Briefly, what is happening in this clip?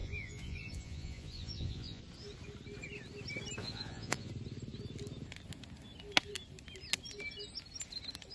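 Small birds chirping and twittering over a low outdoor rumble, with a few sharp clicks scattered through.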